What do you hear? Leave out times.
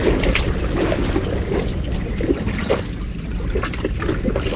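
Seawater sloshing and trickling in the gaps between concrete tetrapod blocks, with irregular splashes and gurgles over a low steady rumble.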